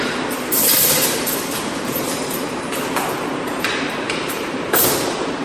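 Metal clinks with a ringing tail, from tools and hardware striking metal during work on a large sprayer tire: two sharper strikes, about a second in and near the end, with lighter taps between, over a steady background hum.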